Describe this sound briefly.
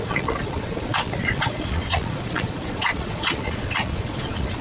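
Close-up chewing of chicken curry and rice eaten by hand: many short wet mouth clicks and smacks at an uneven pace.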